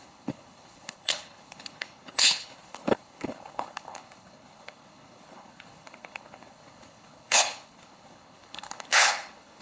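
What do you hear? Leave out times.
The back cover of a Microsoft Zune 30GB media player is being pressed back onto the case, its clips snapping into place in a series of sharp snaps.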